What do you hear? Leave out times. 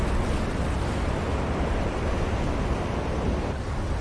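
Beach ambience: distant ocean surf, a steady wash of waves rising and falling slowly, over a low rumble.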